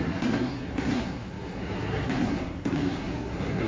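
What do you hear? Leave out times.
Freight train of enclosed autorack cars rolling past, a steady rumble of steel wheels on rail with repeated clacks as the wheels cross rail joints.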